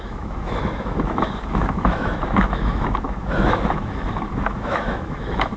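Bike rolling fast over a muddy, leaf-strewn dirt trail, with wind buffeting the handlebar-mounted camera's microphone as a steady rumble, and scattered clicks and rattles from the bike over bumps.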